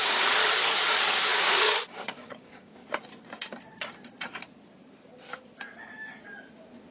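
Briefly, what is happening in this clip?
Electric angle grinder with a sanding disc running and sanding a wooden strip, its pitch wavering as it bears on the wood.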